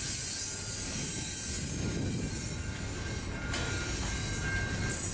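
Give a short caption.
Double-stack intermodal container well cars rolling past at a steady pace: a continuous steel-wheel rumble on the rails.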